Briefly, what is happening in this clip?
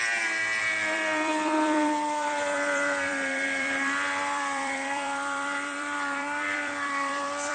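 Ridgid 13-inch benchtop thickness planer running steadily, planing old weathered boards, with a high motor whine.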